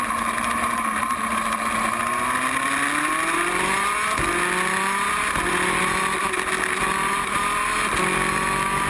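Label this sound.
kart engine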